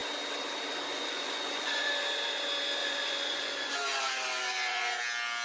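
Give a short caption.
Woodworking planer running and cutting a board, throwing chips. Its motor whine is steady.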